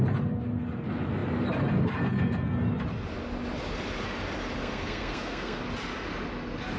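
Freight wagons rolling slowly over rails set into a ferry's train deck, their wheels rumbling and clattering. About three seconds in, a steady hiss of wheel-on-rail noise takes over.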